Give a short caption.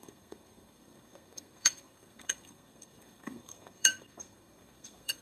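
A metal fork clinks against a dish during eating, in a scattered series of short, ringing clinks.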